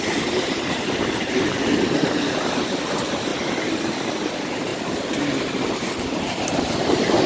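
Wind buffeting the camera microphone over the continuous wash of ocean surf breaking on the beach, getting louder near the end.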